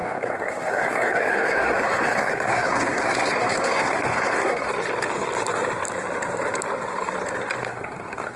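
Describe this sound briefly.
Plastic toy push lawn mower rolling over sandy dirt.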